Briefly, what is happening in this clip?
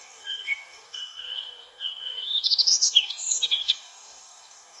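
Songbirds singing in a forest.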